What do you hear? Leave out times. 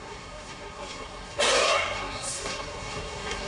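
Victorian Railways T-class diesel locomotive approaching on an upgrade.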